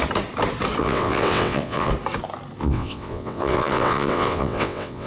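Paper takeaway bag rustling and crinkling as it is unpacked, with a few sharp knocks as a boxed donut and a plastic drink cup are set down on a glass tabletop.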